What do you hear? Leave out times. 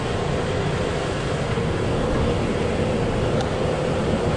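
Interior of an airport people-mover train running: a steady rumble with a constant hum.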